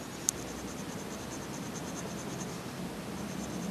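Red colour pencil rubbing faintly and steadily on paper as it shades a rose's petals, with one sharp click about half a second in.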